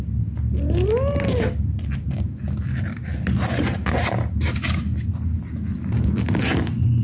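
Kittens scrabbling and clawing at the fabric and mesh walls of a playpen: a run of short scratchy scrapes and rustles. About half a second in, a single meow rises and falls in pitch.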